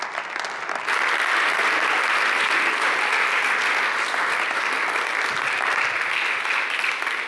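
Audience applauding, growing louder about a second in and fading out near the end.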